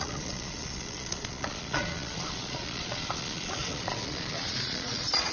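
Diced carrot, celery and onion sizzling as they brown in a hot pan and are stirred, with a utensil knocking against the pan several times, the loudest knock about five seconds in.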